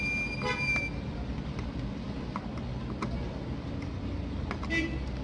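Steady low background hum. A high steady beep-like tone cuts off about half a second in, and a few faint clicks follow.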